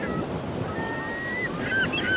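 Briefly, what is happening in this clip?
A flock of birds calling, many short calls overlapping, over a low rushing noise that swells and fades.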